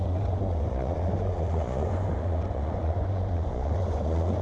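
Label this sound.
ocean waves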